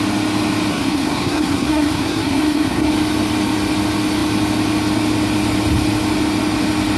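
Pressure washer running steadily: a constant hum from its motor and pump under the hiss of the water jet from the spray wand.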